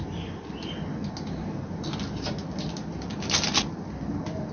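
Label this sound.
spice sachet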